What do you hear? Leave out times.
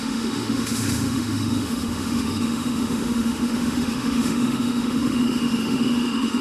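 Washing machine motor belt-driving a small centrifugal water pump, running with a steady hum.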